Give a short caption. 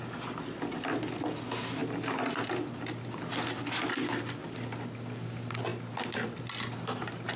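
Hands handling a Schuberth helmet's interior and intercom wiring: scattered light clicks, taps and rustles as a speaker, cable and battery are pushed under the fabric straps, over a faint steady hum.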